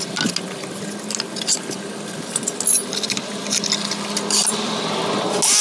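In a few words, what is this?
circular saw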